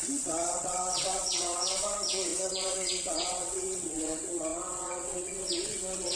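Domestic pigeons cooing softly, low wavering coos that overlap without a break. Two runs of quick, high, falling chirps come in, one early and one past the middle.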